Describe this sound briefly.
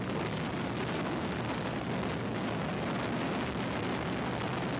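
Massed fireworks barrage, many shells and fountains firing at once so that the bursts merge into a steady rumble, with a few sharper cracks standing out.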